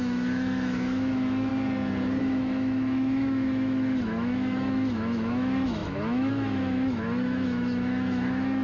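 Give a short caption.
Ski-Doo Gen 5 turbocharged two-stroke snowmobile engine running at high, steady revs, wavering a few times.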